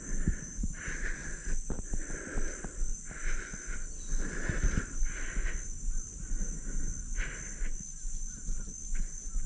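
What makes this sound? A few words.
breathing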